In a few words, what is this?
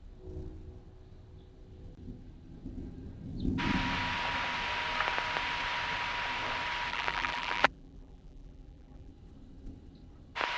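radio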